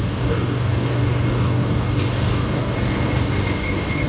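Interior of a C751B metro train as it pulls away from a station: a steady low hum, a click about two seconds in, then the high, steady electric whine of the traction motors coming in about three seconds in as the train starts to move.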